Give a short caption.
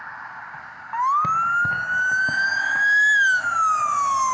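Emergency-vehicle wail siren, rising and falling in pitch.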